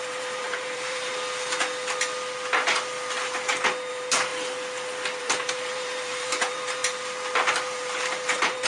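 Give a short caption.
Desktop printer running: a steady hum with a fixed tone, broken by many irregular sharp clicks.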